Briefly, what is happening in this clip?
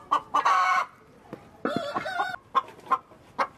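Chickens cackling.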